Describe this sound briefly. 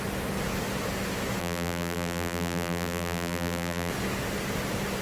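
Steady rushing of the Palbong waterfall and the fast-flowing river below it, with a constant low hum underneath.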